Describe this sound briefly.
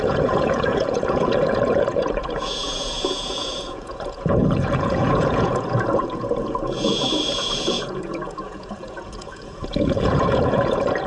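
Scuba diver breathing through a regulator underwater, about five breaths in a steady rhythm.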